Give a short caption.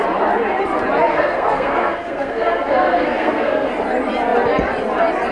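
A roomful of women chatting all at once: a steady hubbub of many overlapping voices with no single speaker standing out.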